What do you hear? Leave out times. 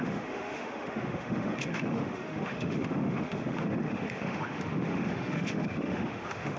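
Leather sneakers stepping and sloshing through shallow seawater over rock.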